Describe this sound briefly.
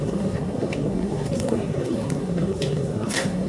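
Close-miked eating sounds: chewing and wet mouth noises as rice with dal and aloo chokha is eaten by hand, with fingers mixing food on a steel plate.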